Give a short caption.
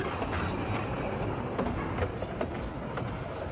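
Passing 2 ft 3 in narrow-gauge railway coaches rolling close by, the wheels clicking over the rail joints.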